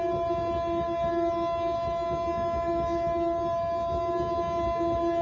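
Indian Railways locomotive air horn sounding one long unbroken blast, with a lower note fluttering on and off beneath the steady main tone. The rumble of passing coaches runs underneath.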